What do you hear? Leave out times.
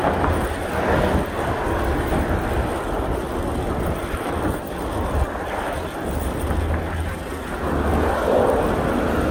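Urban road traffic.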